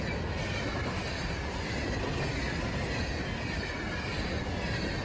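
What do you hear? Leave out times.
Loaded coal hopper cars of a freight train rolling past close by: a steady rumble of steel wheels on the rails, with a faint high wheel squeal over it.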